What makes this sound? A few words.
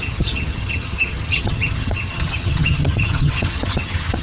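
bird and footsteps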